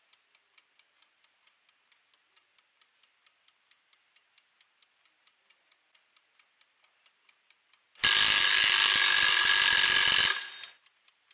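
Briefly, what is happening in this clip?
Mechanical wind-up kitchen timer ticking steadily.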